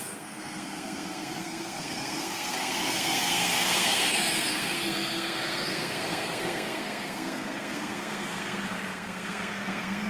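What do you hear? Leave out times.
City bus traffic at a bus stop.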